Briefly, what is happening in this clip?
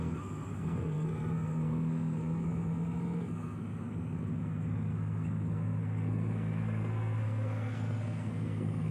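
Heavy diesel engines of earthmoving machines running.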